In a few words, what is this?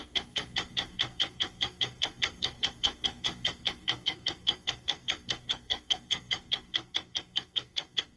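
ticking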